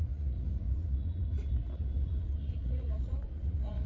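Steady low rumble of a car in motion heard from inside the cabin, with a faint voice briefly about three seconds in.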